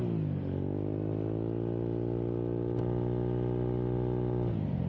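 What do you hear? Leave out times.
Honda Click 125i scooter's single-cylinder engine and CVT pulling hard at full throttle.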